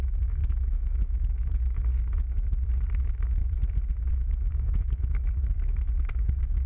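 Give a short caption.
Steady low rumble of a car driving at an even speed, engine and road noise heard from inside the cabin, with a few faint ticks.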